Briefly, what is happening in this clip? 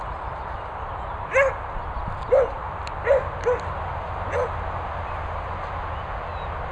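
A dog yipping and barking in play.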